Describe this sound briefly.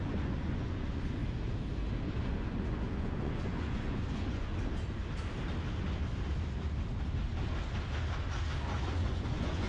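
Freight cars of a mixed freight train (tank cars, boxcars and covered hoppers) rolling past close by: a steady, loud rumble of steel wheels on rail, with scattered clicks.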